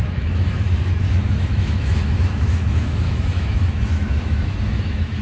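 Double-stack intermodal container well cars rolling past, a steady low rumble of steel wheels on the rails.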